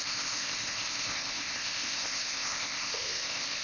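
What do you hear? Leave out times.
Flour-dredged chicken thighs sizzling steadily as they sear in hot olive oil in a cast iron skillet.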